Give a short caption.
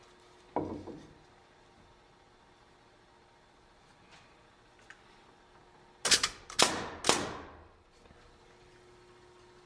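Cordless framing nailer firing nails into lumber: about a dozen sharp bangs spaced irregularly.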